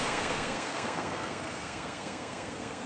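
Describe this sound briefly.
Ocean surf washing up the shore.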